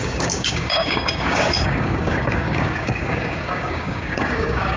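Light clinks and taps of parts being handled in a body shop. They come several at once in the first two seconds, one clink ringing briefly about a second in, then sparser taps as the tail light is fitted against the bumper cover. A steady shop background hum runs underneath.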